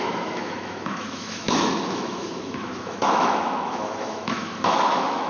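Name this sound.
tennis ball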